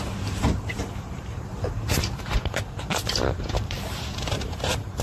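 YQK-70 hand hydraulic crimping tool being handled while a wire lug is set in its die: light rattling and rustling, with a handful of sharp clicks from the tool's handle and jaws, most of them in the middle of the stretch.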